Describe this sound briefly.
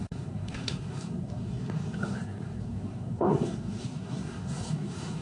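Hands kneading dough in a glass bowl: soft pressing and rubbing sounds.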